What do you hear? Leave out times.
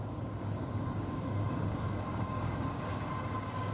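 CSX freight train of loaded tank cars rolling past close by.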